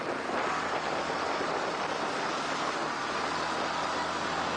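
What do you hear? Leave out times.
Quad bike (ATV) engines running under throttle on a dirt track, the engine pitch rising and falling several times as the throttle changes, over a steady rushing noise.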